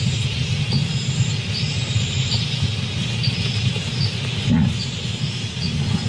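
Night insect chorus: a steady high hiss with a regular chirp about once a second, over a low steady rumble. About four and a half seconds in, a large animal gives one short, low grunt.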